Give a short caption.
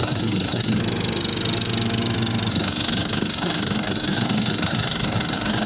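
Ride-on lawn mower's engine running steadily while mowing.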